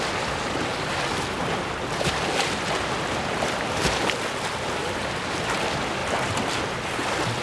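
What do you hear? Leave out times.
Flood water from the river washing and lapping over a submerged walkway, with wind buffeting the microphone.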